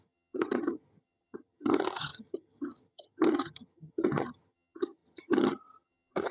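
Close-miked crunching as hard white chunks of 'white nakumatt' are bitten and chewed. There are separate crisp crunches about once a second, with short silences between them.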